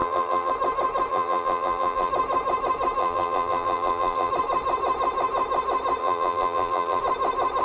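Umarex ReadyAir portable PCP compressor running steadily, a fast even pulsing with a constant whine, as it pumps air into an air rifle through a fill probe and extension hose that the crew suspect of leaking.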